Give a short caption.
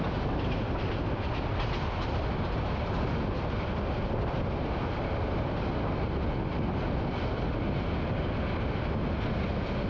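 Passenger train running along the track, heard from inside a carriage: a steady, loud noise of wheels on the rails with faint scattered knocks.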